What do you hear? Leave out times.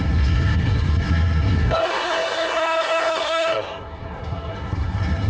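Horn of a CSX diesel freight locomotive sounding five chord blasts, long and short in turn, the last one held as the lead units come by. Under it runs the steady low rumble of the diesel engines.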